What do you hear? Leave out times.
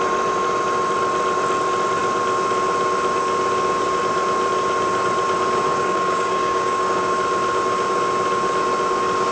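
Lagun vertical milling machine running steadily at 2500 RPM on power feed, its 1/4-inch end mill cutting a slot through plastic: a constant machine whine of several held tones over a hiss of cutting.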